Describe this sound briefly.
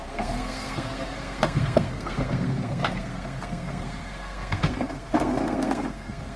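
Side-loading garbage truck running, its engine revving up and falling back as the hydraulic arm lifts and empties wheelie bins.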